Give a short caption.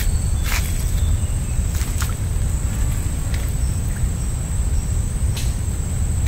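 Outdoor ambience: a steady high-pitched insect drone over a low rumble, with scattered light clicks.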